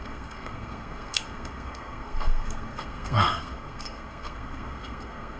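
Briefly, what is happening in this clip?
A person chewing mouthfuls of jajangmyeon noodles, with light clicks of chopsticks against the bowl and a couple of louder knocks.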